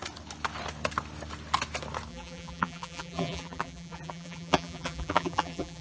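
Horses' hooves clopping and clattering on rocky trail ground, as an irregular run of sharp strikes.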